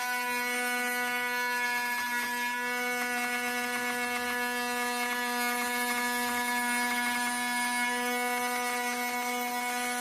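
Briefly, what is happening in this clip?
PWNCNC 1.5 kW water-cooled spindle on a Shapeoko 3 XXL CNC router, an end mill slotting through aluminum plate: a steady, loud buzzing whine with a hiss of cutting, starting abruptly. The slotting pass is packing chips and building up too much heat, with speeds and feeds in need of rework.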